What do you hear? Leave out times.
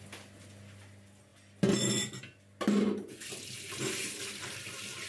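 Kitchen cooking at a gas hob.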